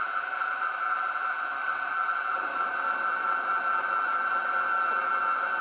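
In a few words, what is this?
milling machine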